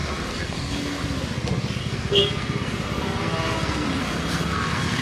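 Steady low rumble of a motor vehicle engine on the road, with a brief high chirp about two seconds in.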